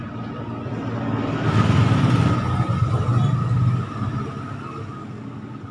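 A motor vehicle passing by, its engine and road noise swelling to a peak about two seconds in and fading away over the next few seconds.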